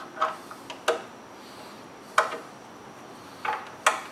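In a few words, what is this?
hand tools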